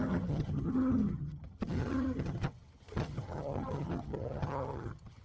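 Lioness growling in a series of loud calls that rise and fall, while attacking a giraffe. Several heavy thuds come through as the giraffe kicks out and stamps.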